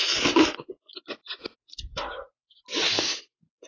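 Thin noodles slurped into the mouth twice: a long slurp just after the start and a shorter one about three seconds in, with short wet chewing clicks between.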